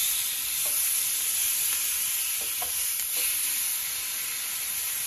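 Raw seasoned salmon steaks sizzling on a hot ridged griddle pan, a steady high hiss with a few faint ticks.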